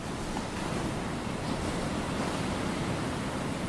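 Steady rushing sound of waves and surf, an even wash with most of its weight low down.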